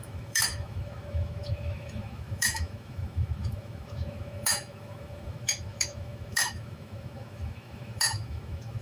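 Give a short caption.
A metal spoon clinks sharply against a ceramic bowl, about a dozen separate taps, as yogurt starter is stirred.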